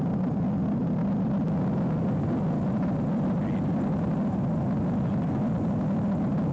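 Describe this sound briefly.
Steady, loud rotor and turbine noise of a Puma helicopter in flight, heard from on board.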